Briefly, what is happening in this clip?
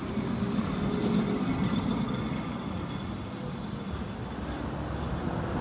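Vintage Lisbon tram passing close by, its motor whine rising as its wheels roll on the rails, amid street traffic.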